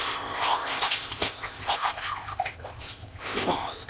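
Lake trout splashing and thrashing in the water of an ice-fishing hole as it is hauled out, then slapping on the wet ice, in a run of irregular splashes and slaps.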